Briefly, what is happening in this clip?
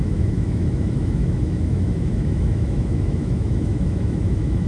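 Jet airliner engine noise heard inside the cabin from a window seat beside the engine.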